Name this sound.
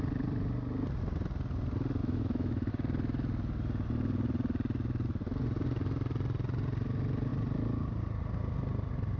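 motorcycle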